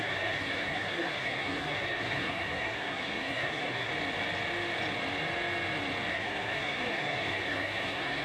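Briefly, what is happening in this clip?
FDM 3D printer printing a round part.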